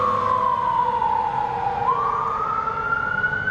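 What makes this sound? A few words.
fire truck siren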